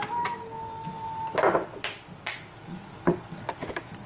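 Handling noise from a handheld camera being moved: a few sharp clicks and knocks, spaced out, with a faint steady tone in the first second and a half.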